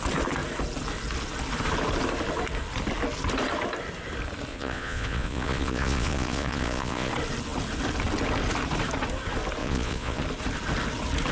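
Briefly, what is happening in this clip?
Mountain bike ridden fast down a dirt forest trail: tyres rushing and crunching over loose soil and stones, with frequent rattles and knocks from the bike over the bumps.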